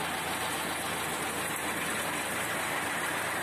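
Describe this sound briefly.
Tractor engine running steadily and driving a PTO-powered chaff cutter. The cutter's blades and blower make a loud, even mechanical noise that does not change as fodder is fed in.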